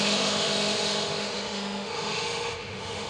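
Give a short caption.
Diesel pickup truck engine running under heavy load while it pulls a weight-transfer sled.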